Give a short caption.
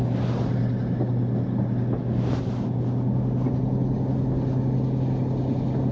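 Heard from a carriage behind a British Railways Class 42 'Warship' diesel-hydraulic locomotive with Maybach engines.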